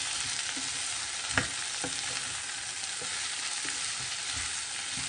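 Chopped vegetables being stirred with a spatula in a nonstick kadai over a gas flame: a steady frying sizzle with the spatula scraping, and a few light taps against the pan.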